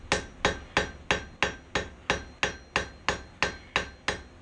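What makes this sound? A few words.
hammer on anvil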